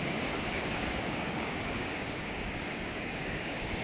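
Ocean surf breaking and washing up a sandy beach: a steady rushing of waves.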